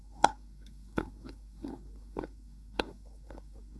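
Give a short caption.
Bogorodsky chalk being bitten and chewed close to the microphone.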